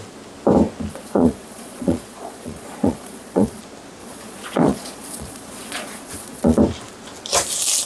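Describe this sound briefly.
Hands mixing flour with mashed steamed pumpkin and kneading it into bread dough in a glass bowl.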